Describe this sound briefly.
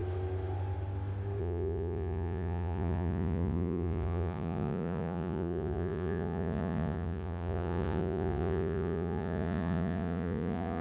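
1979 Mazda RX-7 race car's rotary engine pulling hard under racing load.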